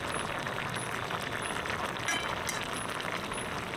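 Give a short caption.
Spatula and steel plate clinking against a metal curry pan, several separate clinks, as fried rui fish pieces are slid into a simmering vegetable curry, over a steady hiss.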